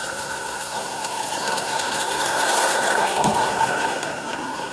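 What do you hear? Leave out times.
A live steam G-scale garden-railway locomotive running past.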